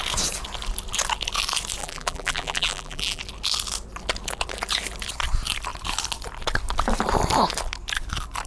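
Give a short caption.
Pugs biting and chewing raw celery sticks, a long run of irregular crunches close to a clip-on microphone.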